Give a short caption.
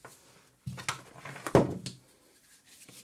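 A few light scratches and taps.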